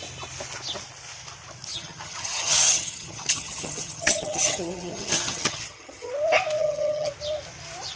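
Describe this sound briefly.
Aseel chickens clucking in short calls at intervals.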